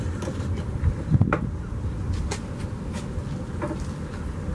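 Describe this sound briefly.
Scattered light knocks and clicks as a whetstone and a tin can of honing oil are handled and set down on a wooden workbench, over a steady low background hum.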